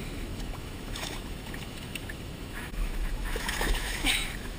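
Splashing in shallow water as a released carp kicks away from a hand at the bank's edge. A faint splash about a second in, then a louder run of splashes from about three seconds in.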